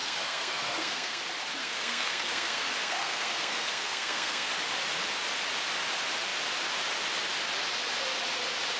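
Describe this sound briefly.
Steady rush of flowing water, even and unbroken, with faint voices now and then.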